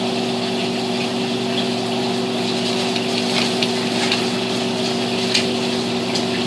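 Steady hum and water hiss of a reef aquarium's circulation pumps and filtration, with a few faint sharp clicks scattered through the middle, the loudest about five seconds in.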